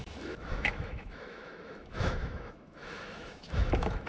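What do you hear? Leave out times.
Outdoor wind noise on a handheld camera's microphone, with a hiker moving over a rocky, overgrown trail.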